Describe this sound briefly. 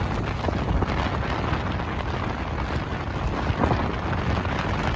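Storm wind buffeting the microphone in a loud, steady rumble, over choppy water slapping against a half-sunken boat's hull.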